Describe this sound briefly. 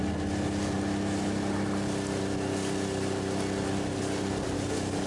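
Outboard motor of a small fibreglass fishing boat running steadily under way, over a constant rush of wind and water.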